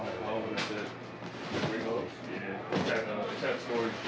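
Indistinct men's voices talking in a small shop, with two short knocks, one about a second in and one about three seconds in.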